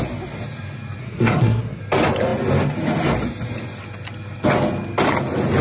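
Five heavy knocks and clunks, irregularly spaced a second or more apart, over a low steady machine hum.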